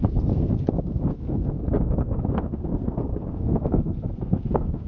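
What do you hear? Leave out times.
Wind buffeting the microphone of a camera carried on a moving bicycle, with frequent small knocks and rattles as the bike rolls over the pavement.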